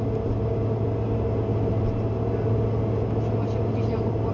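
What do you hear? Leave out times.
Aircraft cabin noise in flight: a steady engine hum with a few constant tones over a loud rush of air, unchanging throughout.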